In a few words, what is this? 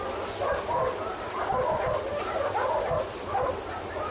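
dog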